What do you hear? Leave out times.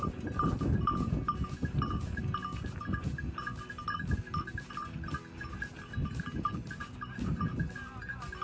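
Bell on a hunting dog's collar jingling in short, rapid rings in time with its trot, over a low rumble on the microphone.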